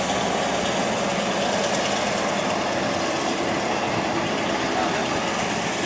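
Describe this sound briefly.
Passenger coaches of a departing train rolling past, a steady noise of wheels running on the rails.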